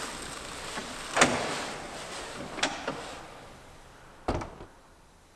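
Heavy wooden church door being worked: clunks and knocks of the latch and door, the loudest about a second in, then a deep thud about four seconds in, each echoing briefly in the church.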